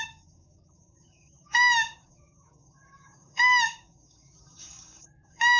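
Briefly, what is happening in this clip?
Mouse-deer (kancil) lure call.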